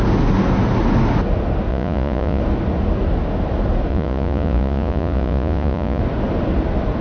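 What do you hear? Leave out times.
New York City subway train running, a steady low noise with a faint hum.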